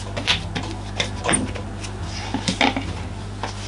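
A hand patting and pressing a piece of baguette dough on a stone countertop to spread the gas through it before shaping. There is one sharp pat about half a second in, then softer pats and taps around one and a half and near three seconds.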